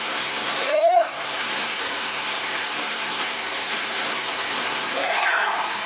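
Waterfall pouring steadily onto rock, a constant rushing hiss. A person's voice calls out briefly about half a second in and again shortly before the end.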